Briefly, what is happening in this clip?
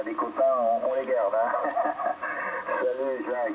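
Speech received over an HF amateur radio transceiver on the 40-metre band, heard through its loudspeaker, continuous but with the words not made out.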